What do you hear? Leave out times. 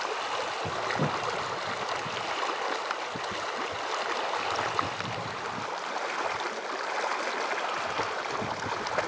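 Mountain stream rushing steadily.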